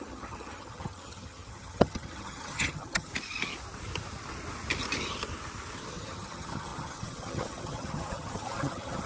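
Cross-country skis sliding over groomed snow, with wind on the microphone, a steady rushing hiss. A few sharp clicks cut through it, the loudest about one and a half seconds in, with more a second and about three seconds later.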